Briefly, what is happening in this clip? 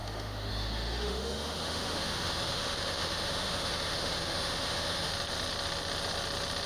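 Bobcat skid-steer's diesel engine running while its front-mounted trunk shaker vibrates a young olive tree in two spells.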